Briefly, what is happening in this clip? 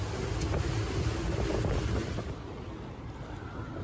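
Wind buffeting the microphone over the low rumble of a boat under way on the sea, with scattered knocks.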